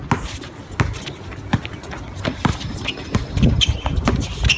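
Basketball bouncing on a hard court as it is dribbled, with players' footsteps: irregular thumps, the loudest about three and a half seconds in.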